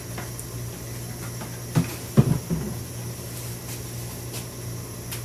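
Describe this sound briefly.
Steady low hum of kitchen appliances.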